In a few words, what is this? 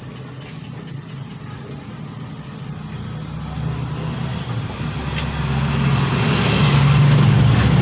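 spatula and pan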